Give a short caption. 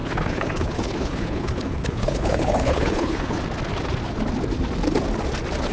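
Dense, steady rumbling noise with a fine crackle running through it: an electroacoustic noise texture.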